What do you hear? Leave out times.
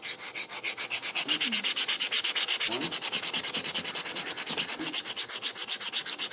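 Sandpaper rubbed rapidly back and forth along a wooden popsicle stick, thinning one edge of a toy helicopter's rotor blade.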